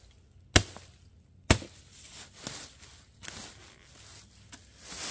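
Forest axe chopping into a dead Virginia pine log: three sharp strikes about a second apart, then a couple of lighter knocks and a brief scrape near the end. The wood being struck is rotten and punky on the outside with a solid centre.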